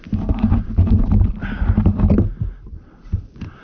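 Footsteps and scuffs over rocky ground with camera-handling knocks: irregular knocks and rubbing for about two and a half seconds, then only a few faint ticks.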